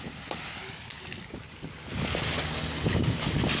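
A person hitting the sea after a jump from a high pier: a sharp splash right at the start, then the hiss and churn of disturbed water mixed with wind on the microphone.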